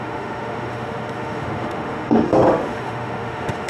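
Two sharp clinks about a quarter second apart, a little past the middle, the second ringing briefly, from small hard parts being handled on a workbench; otherwise quiet room tone with a couple of faint ticks near the end.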